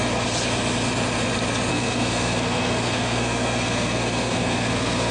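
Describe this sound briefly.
Engine idling steadily.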